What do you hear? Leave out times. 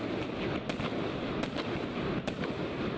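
A 116-shot Category F3 consumer fireworks cake firing.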